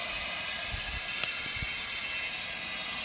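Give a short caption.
Steady hiss with irregular low wind rumble buffeting the microphone.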